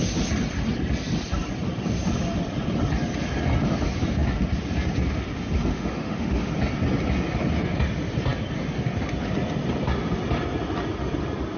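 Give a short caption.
Steam locomotive pulling a train away.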